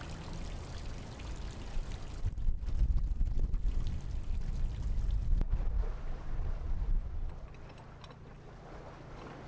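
Wind gusting on the microphone over the rush of water at a canal lock, loudest in the middle and easing near the end. Towards the end a low, steady engine hum comes in, typical of a narrowboat's diesel idling.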